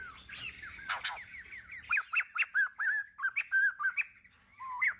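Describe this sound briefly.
White-crested laughingthrush calling.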